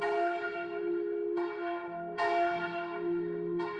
Rue de l'Église, Longny les Villages, France - Longny-au-Perche au Perche - Église St-Martin
Longny-au-Perche au Perche (Orne)
Église St-Martin
volée cloche 1 (haut)
France métropolitaine, France, 20 February 2020